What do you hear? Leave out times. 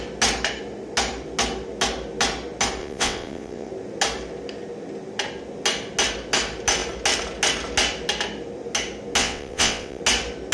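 Ball-peen hammer striking down on the red-hot end of a bar clamped upright in a vise, upsetting the hot metal.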